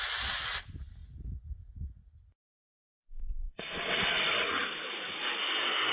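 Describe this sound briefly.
Estes C6-3 black-powder model rocket motor firing with a rushing hiss, heard several times over.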